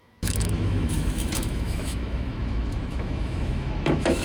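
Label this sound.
city ambience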